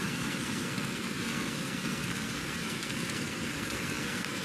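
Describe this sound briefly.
An N-scale model coal train, its hopper cars and caboose rolling on Kato track, making a steady fine rattle of small wheels on the rails with an occasional faint click.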